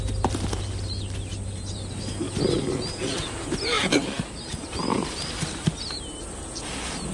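Rustling and scuffling in grass as cheetah cubs chase a fawn. From about two and a half seconds in come low animal calls and a run of short, high, rising-and-falling chirps.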